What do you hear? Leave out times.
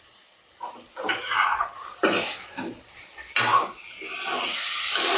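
Steel ladle scraping and turning chopped tomatoes and green chillies through a vegetable fry in a metal kadai, in irregular strokes.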